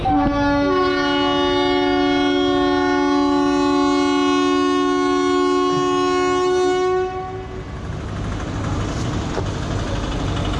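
Indian Railways locomotive horn sounding one long two-note blast of about seven seconds, the second note joining a moment after the first. After it stops, a steady rumble of train and station noise.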